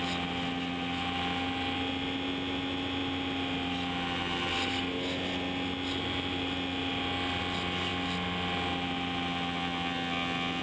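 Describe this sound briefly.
Electric motor and propeller of a HobbyZone Super Cub model airplane in flight, heard up close from a camera mounted under the plane: a steady whine and propeller buzz over rushing air.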